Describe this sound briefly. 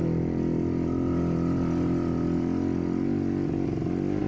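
Trail motorcycle engine running under load, its pitch rising and falling again and again as the throttle is worked.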